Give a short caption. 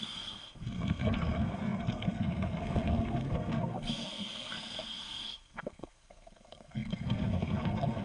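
Scuba diver breathing through a regulator: a short hissing inhalation through the demand valve.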